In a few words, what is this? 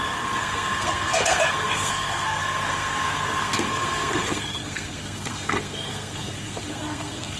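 cooking pots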